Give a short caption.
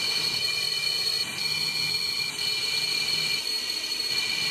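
Twin jet engines of a Sukhoi Su-34 running on the ground.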